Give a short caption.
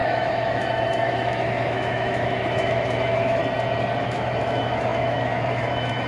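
Model freight cars rolling past on three-rail track: a steady rumble and hum of metal wheels on the rails, with faint scattered ticks.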